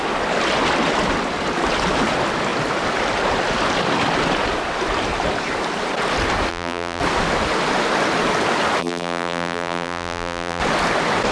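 Steady rush of river water, swelling briefly about a second in and again about four seconds in.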